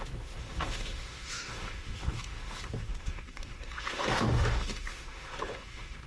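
A hooked bass splashing and thrashing at the side of a kayak, with small knocks and rattles of gear, then a loud splash about four seconds in as it is scooped into a landing net.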